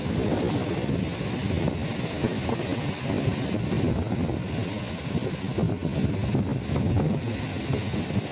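Strong wind buffeting the microphone in a steady, rumbling roar, over the wash of rough sea waves breaking on the beach.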